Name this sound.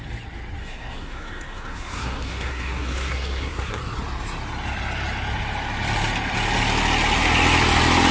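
tractor engine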